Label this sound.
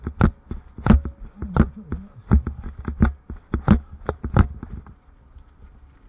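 footsteps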